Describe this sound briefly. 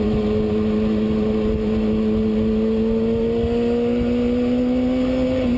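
Kawasaki ZX-6R inline-four engine running hard at high revs over a steady rushing noise, its note climbing slowly.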